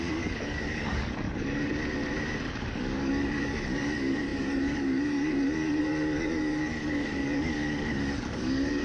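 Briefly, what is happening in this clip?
Dirt bike engine heard up close from onboard, running hard through sand, its revs rising and falling again and again as the throttle is worked.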